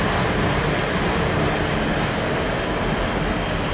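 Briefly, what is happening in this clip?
Lionel O gauge model trains running on three-rail track: a steady noise of wheels and electric motors.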